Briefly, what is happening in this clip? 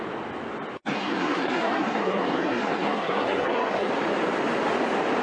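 New York City subway train running through an underground station.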